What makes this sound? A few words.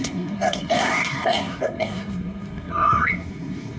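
parakeet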